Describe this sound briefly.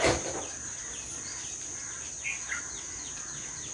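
Natural ambience: a steady high insect drone, like crickets, with scattered short bird chirps. A few brief dull knocks stand out.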